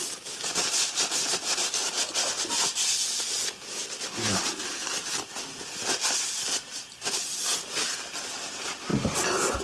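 Paper tissue rubbing and crinkling along the steel blade of a Lionsteel M7 fixed-blade knife in quick, scratchy strokes, wiping off a film of Ballistol oil.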